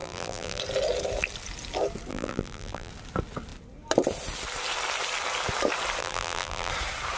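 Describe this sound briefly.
Rohu fish pieces being scooped out of hot oil with a metal spatula, which clicks against the wok several times. After a short break, a rohu head frying in the oil with a steady sizzle.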